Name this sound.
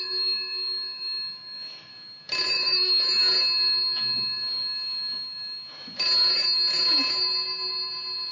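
telephone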